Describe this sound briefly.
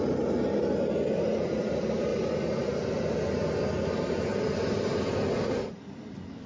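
Gas torch flame burning with a loud, steady rush as it heats a leak spot on a truck radiator's core for soldering.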